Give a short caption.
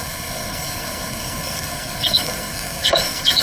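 Eurasian tree sparrows giving short chirps in irregular clusters.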